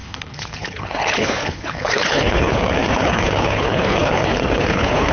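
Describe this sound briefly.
Rushing floodwater of a swollen river, a steady noisy rush.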